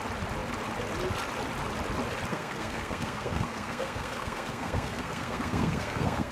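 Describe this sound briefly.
Shallow creek water running steadily over stones and around the barrier.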